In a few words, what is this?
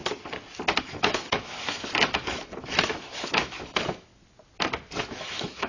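bag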